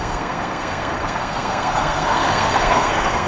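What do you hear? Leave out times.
Low-floor electric tram pulling into the stop: the rumble of wheels on rails grows louder as it comes close and runs past.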